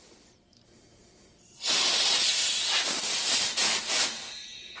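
Compressed air hissing from an air gun nozzle into a rubber golf grip on a taped shaft. The hiss starts suddenly about two seconds in, is loudest at its start and trails off over about three seconds.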